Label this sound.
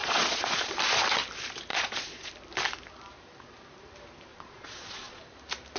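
paper mailer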